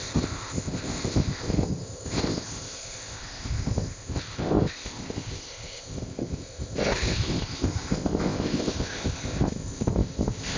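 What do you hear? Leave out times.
Strong wind buffeting the microphone in repeated gusts, over the steady whine of an Align T-Rex 450 electric RC helicopter's motor and rotors as it flies aerobatics.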